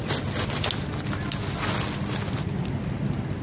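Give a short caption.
Long-tailed macaques cracking and crunching peanut shells.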